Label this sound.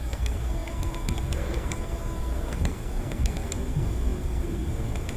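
computer keyboard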